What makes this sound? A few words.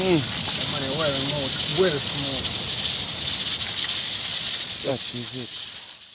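hiss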